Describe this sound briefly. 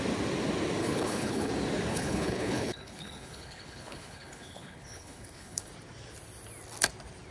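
Rushing creek water close to the microphone, with the hand and net down at the water's surface.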